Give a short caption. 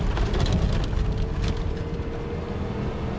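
Nissan Patrol driving on sand, heard from inside the cabin.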